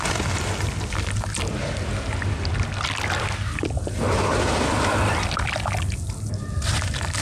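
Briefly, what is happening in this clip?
Wet red dirt sloshing and squishing as it is worked in water, with small crackles and clicks that come and go unevenly.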